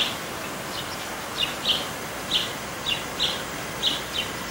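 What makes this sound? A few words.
bird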